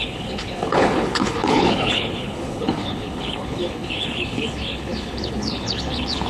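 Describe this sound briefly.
Tennis balls struck by rackets on a clay court.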